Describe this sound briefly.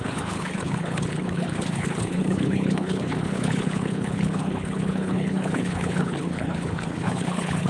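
River water running over stones in a shallow rocky stretch, a steady rush.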